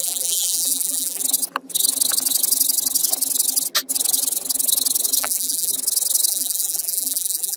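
Hand hacksaw cutting through a metal block held in a bench vise: a steady high rasp of the blade teeth, with a few brief breaks.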